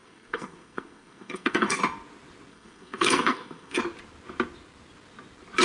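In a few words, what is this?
hitch linkage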